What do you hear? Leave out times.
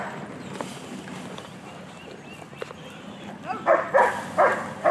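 Dog barking.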